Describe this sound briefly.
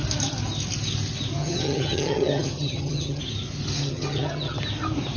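A series of soft, wavering animal calls, short pitched notes that bend up and down, over a steady low hum.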